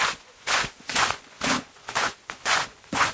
Footsteps Dirt Road 1
Footsteps in dirt.